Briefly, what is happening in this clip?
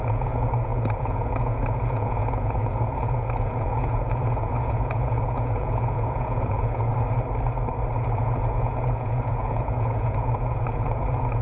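Steady, muffled rush of wind and road noise on a handlebar-mounted GoPro as a bicycle rides along a wet road.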